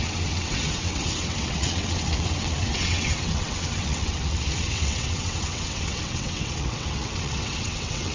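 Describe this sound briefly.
Ribs, chicken and sausages sizzling on a barbecue grill over glowing coals, a steady hiss.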